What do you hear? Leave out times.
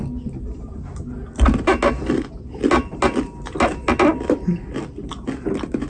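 Two people chewing the Paqui One Chip Challenge Carolina Reaper tortilla chip.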